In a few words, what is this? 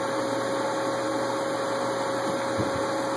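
hum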